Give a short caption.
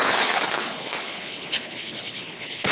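Aerial fireworks going off overhead.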